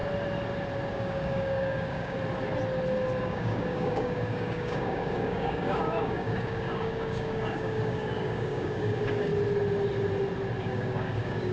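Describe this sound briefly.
Cabin noise of a JR West 221 series electric train slowing for a station stop: steady wheel-on-rail running noise under a drive whine that falls slowly in pitch as the train decelerates.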